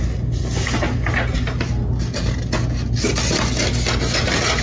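Scissors cutting paper and the paper being handled: irregular short snips and scraping rustles over a steady low hum.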